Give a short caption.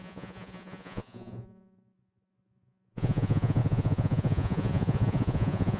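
Harsh, distorted noise soundtrack.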